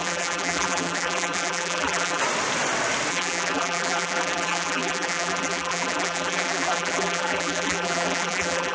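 Heavy rain pouring down in a steady, dense hiss on the street and surrounding surfaces, with a few faint sharp drip ticks.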